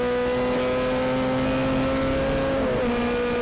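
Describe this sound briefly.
Racing car's 1.6-litre engine heard from inside the cabin, pulling at high revs with its pitch climbing slowly.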